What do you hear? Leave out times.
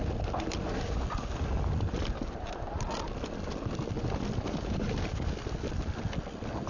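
Mountain bike being ridden along a trail: tyres rolling over the ground with an uneven rumble and scattered knocks and rattles from the bike.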